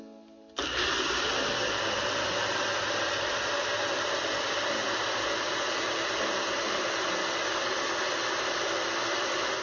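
Personal bullet-style blender motor running steadily, blending frozen banana and soursop juice into a thick smoothie. It starts about half a second in and cuts off near the end.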